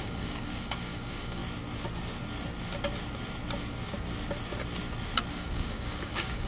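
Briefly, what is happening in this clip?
A tool scraping and stirring thick roofing tar in a small can, with scattered light clicks, over a steady low hum.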